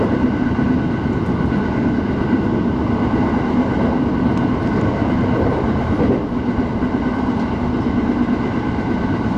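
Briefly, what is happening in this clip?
JR East 701-series electric train running at speed, heard from inside the passenger car: a steady rumble of wheels on the track with an even hum running through it.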